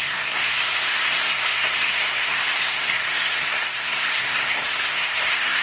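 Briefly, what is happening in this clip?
Pork-wrapped potato sticks sizzling in a bubbling sauce in a frying pan.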